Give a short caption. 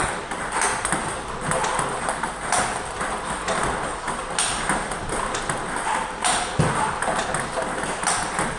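Table tennis practice against backspin balls from a ball-feeding machine: a steady rhythm of sharp plastic ball clicks as balls bounce on the table and are struck with a racket faced with Nittaku Kyohyo Pro 3 Turbo Blue rubber.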